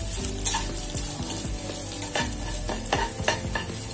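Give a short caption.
Sliced onions and curry leaves sizzling in hot oil in a nonstick kadai while a spatula stirs and scrapes them.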